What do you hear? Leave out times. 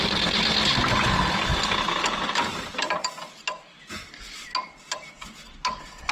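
Fiat 480 tractor's diesel engine turned over on the starter with its injector lines opened, to bleed air from the fuel system.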